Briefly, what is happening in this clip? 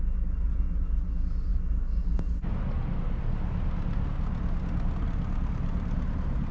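Steady low mechanical rumble with a constant low hum.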